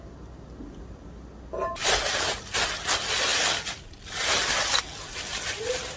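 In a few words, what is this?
plastic bag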